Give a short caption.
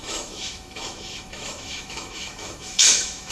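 Scissors cutting through stiff brown pattern paper along a curve.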